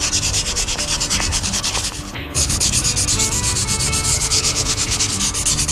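Sandpaper rubbing back and forth by hand on the chrome rod of a mini excavator's hydraulic arm cylinder, in rapid, even strokes with a brief pause about two seconds in. The rod is being smoothed of rust pits, starting at 600 grit, so that they do not wear the seal and leak oil.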